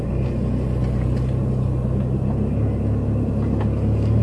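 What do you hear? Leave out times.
Car engine running steadily at low speed as the car drives slowly along a dirt forest track, heard from inside the cabin, with a few faint light knocks.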